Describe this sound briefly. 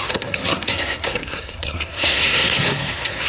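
Powdery, flaky freezer frost being bitten and chewed: dense, irregular crunching and crackling.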